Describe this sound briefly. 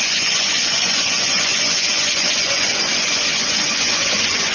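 Electric pallet stacker's hydraulic pump motor running steadily as it raises the forks up the mast, a continuous hum with a hiss.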